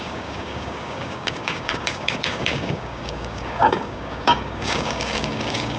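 Tortilla-making by hand: a quick run of about seven sharp pats as masa is worked, then a short clatter and a single knock with a brief ring as the tortilla gear is handled, followed by faint light pattering.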